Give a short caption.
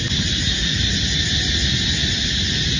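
Steady dawn chorus of forest insects: a continuous high buzz with a fast, evenly repeating pulsing above it, over a low rumble.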